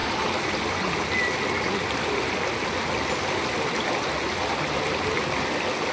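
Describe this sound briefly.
Steady rush of running water from a waterfall and stream feeding a pond.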